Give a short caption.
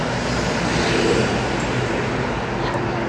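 Steady road traffic at a roadside bus stop.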